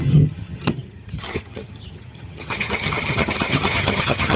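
Hands pressing a red snap lid onto a plastic shaker cup, with a few handling thumps and a click. About two and a half seconds in, the cup is shaken hard: a fast, steady rattling slosh of the liquid inside as egg yolk is mixed into the drink.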